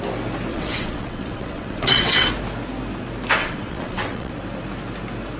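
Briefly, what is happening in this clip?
Kitchenware clattering at a food stall: a few sharp clinks and knocks.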